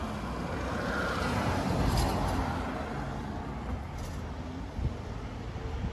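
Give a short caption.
Street traffic: cars and vans passing by on the road, the tyre and engine noise swelling and fading several times, with no siren sounding.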